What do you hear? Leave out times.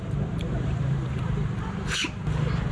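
A person sucking and slurping the meat out of a cooked sea-snail shell whose tip has been cut off.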